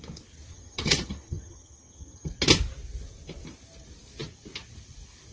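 Two short, sharp knocks or rustles about a second and a half apart, with a few fainter ticks, over a faint steady high hiss.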